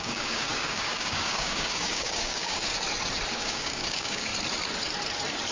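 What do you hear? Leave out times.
Wet concrete gushing steadily out of a concrete pump hose into a footing form.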